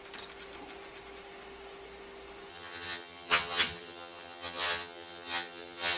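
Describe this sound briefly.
Small stainless-steel bolt-and-nut model clicking and clinking against a steel welding table and a helping-hands alligator clip as it is handled, turned and set down: a string of light metal knocks.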